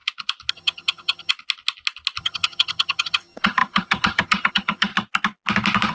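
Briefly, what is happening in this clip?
Typing on an Akko 5108 RGB mechanical keyboard with Akko pink jelly linear switches (45 g operating force): a fast, continuous run of keystrokes, soft and fairly quiet.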